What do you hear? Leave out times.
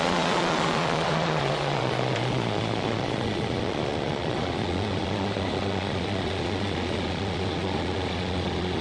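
Onboard sound of a track-day vehicle's engine as it slows.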